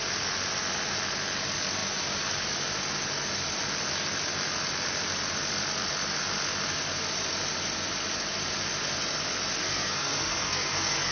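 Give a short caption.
Carpet overlock machine running steadily, its Emery sewing head stitching yarn over the carpet edge: a constant mechanical whir with a strong high hiss that holds at one level.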